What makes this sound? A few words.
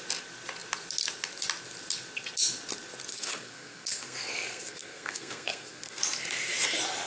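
Lego bricks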